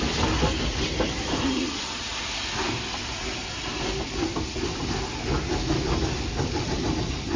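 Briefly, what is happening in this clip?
Steam locomotive 34067, an air-smoothed Bulleid Battle of Britain class Pacific, hissing loudly as steam blows from its open cylinder drain cocks.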